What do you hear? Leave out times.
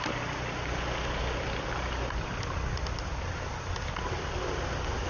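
Wind buffeting the camera's microphone through a wind muffler: a steady low rumble, with a few scattered sharp clicks.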